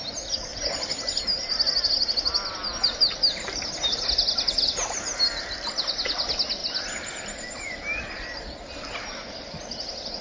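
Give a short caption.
Small birds singing in high, rapid trills repeated again and again, with a few lower calls, over the faint steady wash of a shallow river.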